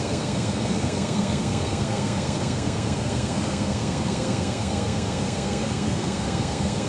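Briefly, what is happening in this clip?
Steady jet engine and airflow noise inside the cabin of an Airbus airliner on approach, with a low hum and a faint higher whine held level.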